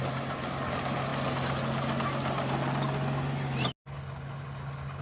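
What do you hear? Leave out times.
Small Komatsu crawler bulldozer's diesel engine running steadily as it pushes soil and broken rock, with a steady low hum under a rough noisy clatter.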